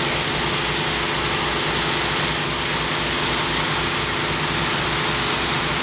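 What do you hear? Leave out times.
An engine running steadily with an even low throb and a wash of noise.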